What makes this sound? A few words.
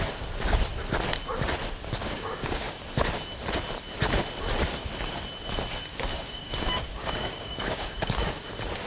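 footsteps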